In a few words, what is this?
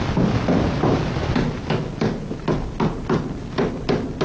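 tapping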